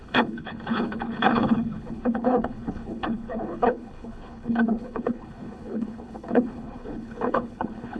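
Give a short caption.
Irregular knocks and taps on a wooden outrigger canoe, with water lapping at the hull, as a fisherman handles a handline coil; a low steady hum runs underneath.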